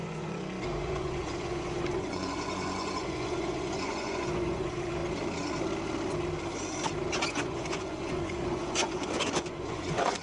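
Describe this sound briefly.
NT18K mini excavator's diesel engine running steadily as the arm works.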